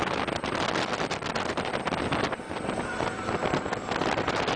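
Wind buffeting the microphone on the open deck of a speedboat running at speed, in dense, gusty rushes over the low rumble of the boat's engine and water.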